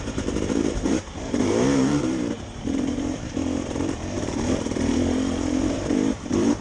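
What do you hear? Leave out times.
Enduro dirt bike engine revving up and down while climbing a steep, leaf-covered trail, the pitch rising and falling again and again with short throttle-offs.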